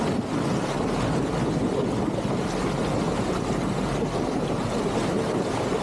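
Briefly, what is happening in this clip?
Shallow river water splashing and rushing around an SUV's tyres as it fords a rocky riverbed, with wind on the microphone.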